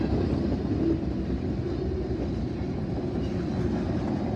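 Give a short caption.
Freight train cars rolling past close by: a steady rumble and clatter of steel wheels on the rails, continuing without a break.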